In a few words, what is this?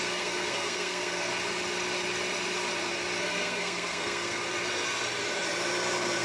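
blender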